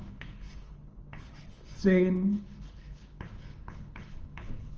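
Chalk writing capital letters on a chalkboard: a run of short scratching strokes, a few each second.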